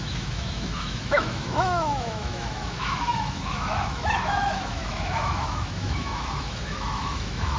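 A dog gives one sharp yelp about one and a half seconds in, a short cry falling in pitch, followed by scattered short whines and whimpers.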